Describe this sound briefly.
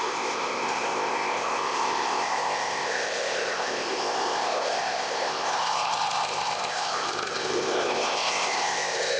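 Steady outdoor background noise of passing road traffic.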